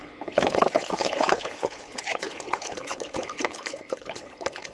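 Water poured from a large plastic bottle into a metal pot, splashing and glugging unevenly. It starts about half a second in and is loudest in the first second.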